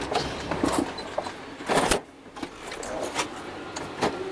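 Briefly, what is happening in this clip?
Irregular clicks, small rattles and rustling inside a car cabin.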